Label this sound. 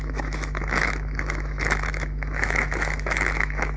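snack bag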